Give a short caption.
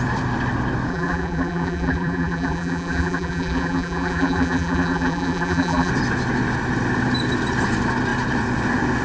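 Diesel engine of a heavy earthmoving machine running steadily, with a low hum that grows gradually louder over the stretch.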